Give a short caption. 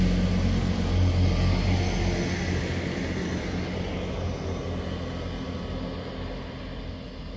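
Class 158 diesel multiple unit pulling away and passing, its underfloor diesel engines giving a steady low drone.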